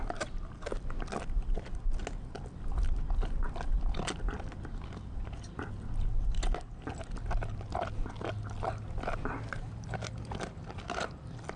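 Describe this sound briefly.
A Doberman gnawing a raw frozen pig's foot with her back teeth.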